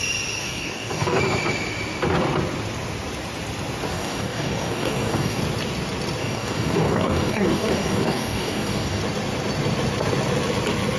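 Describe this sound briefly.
Wire rewinding machine running as it winds wire from a large spool onto small braiding carriers.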